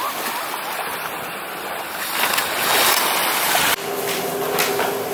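Small waves washing onto a sandy beach with wind on the microphone and a few splashes. About four seconds in it cuts suddenly to a quiet room with a steady low hum and a few light clicks.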